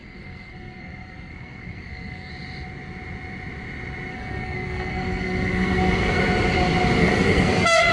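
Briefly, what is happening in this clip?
A freight train passes.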